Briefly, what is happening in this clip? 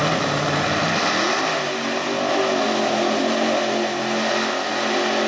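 A 1600-horsepower mega truck's engine revving up under full throttle while the truck runs through a mud pit.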